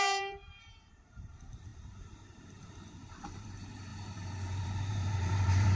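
SNCF diesel locomotive approaching, its engine's low hum growing steadily louder as it nears. A short, loud, harsh call sounds right at the start and stops within a second.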